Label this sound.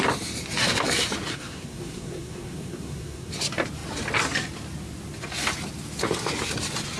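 rustling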